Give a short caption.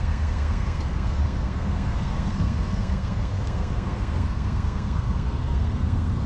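Steady roadway traffic rumble from passing cars.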